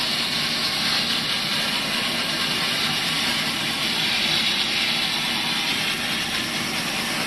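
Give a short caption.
Vertical band saw running and ripping a long wooden plank lengthwise, a steady hiss of the blade cutting through the wood.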